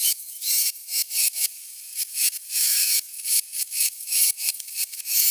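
Paint spray gun hissing in rapid, irregular short bursts as primer is sprayed into a stripped car engine bay.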